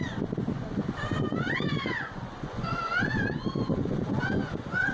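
A young child's high-pitched squeals: about six short calls, each rising and falling in pitch, with gaps between them.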